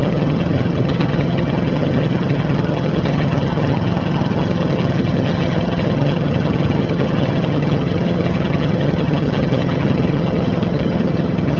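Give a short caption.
Small petrol engine of a 7¼-inch gauge miniature railway locomotive running steadily as it hauls the train.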